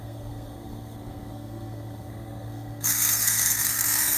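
A steady low hum, then about three seconds in the battery-powered electric motor of a Capsella toy speed boat switches on with a sudden, loud, high-pitched whir that keeps running.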